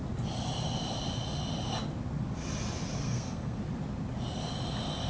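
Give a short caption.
A karateka's controlled breathing during the slow movements of the kata Seiyunchin.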